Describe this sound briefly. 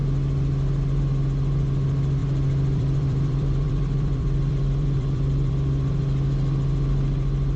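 Helicopter in flight: a loud, steady drone of engine and rotors with a strong low hum that does not change.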